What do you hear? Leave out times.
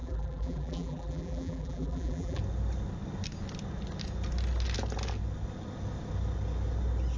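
Steady low rumble of a sportfishing boat's engine mixed with wind on the microphone.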